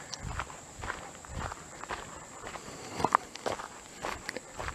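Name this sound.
footsteps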